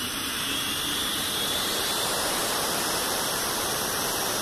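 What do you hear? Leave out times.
Jet engine mounted on a fire truck running.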